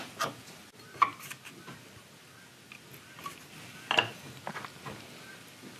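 Small palm chisel paring wood from a rifle stock's trigger-guard inlet: a few short, scattered scraping cuts and light clicks, with the sharpest click about three and a half seconds in as the inlet and parts are handled for a test fit.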